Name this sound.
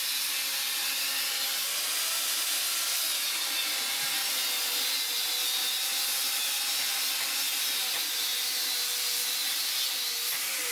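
compressed air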